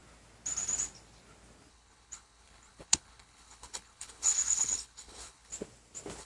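Someone blowing on a smouldering ember in ash-treated cotton fabric tinder to aerate it and grow it toward flame: two short breathy blows, about half a second in and again about four and a half seconds in. A sharp click comes between them, and there is light handling of the fabric afterwards.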